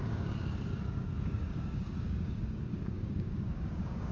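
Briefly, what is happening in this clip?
Motorcycle traffic on a city street: steady engine noise.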